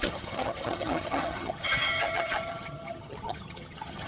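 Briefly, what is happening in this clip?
Water splashing and sloshing as a woven basket is dipped and shaken in a shallow muddy river, with sharp clicks and knocks.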